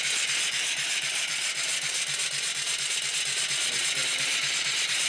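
Small vertical reversing steam engine (2¾-inch bore, 3-inch stroke) running steadily on steam: a constant steam hiss over a quick, even mechanical beat.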